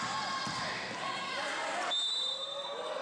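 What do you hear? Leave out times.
Indoor basketball game: players and people courtside shouting and calling out over the ball bouncing on the court.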